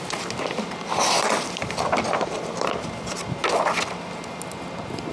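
Scattered small clicks, knocks and rustles in a quiet room, the loudest a short rustle about one and a half seconds in and another about three and a half seconds in.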